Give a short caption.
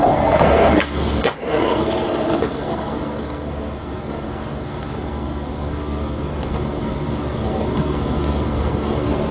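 Skateboard wheels rolling on concrete in a steady rumble.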